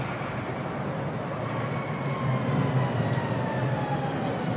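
Low-floor Glattalbahn tram of the Bombardier Cobra type pulling into a stop: a rolling rumble with the whine of its electric drive falling slowly in pitch as it slows, and a high steady squeal setting in about halfway through.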